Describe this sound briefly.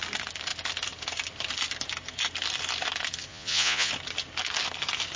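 Plastic packaging of a 24-hour military ration pack crinkling and rustling as it is opened and handled.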